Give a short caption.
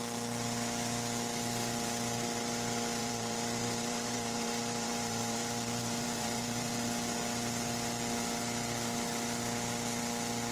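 Petrol-engined balloon inflator fan running flat out, a steady engine drone over the rush of air it blows into the balloon envelope.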